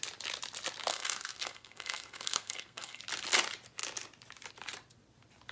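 Packaging crinkling and rustling as it is handled and opened by hand, a dense run of crackles with one louder crunch before it stops about five seconds in.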